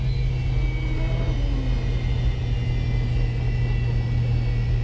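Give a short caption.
The McDonnell Douglas MD-82's rear-mounted Pratt & Whitney JT8D turbofans are heard from the cabin beside the nacelle during the slow roll after landing.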